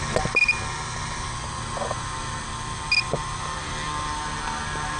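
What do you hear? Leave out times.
Tricopter hovering under altitude hold, its motors and propellers giving a faint steady hum.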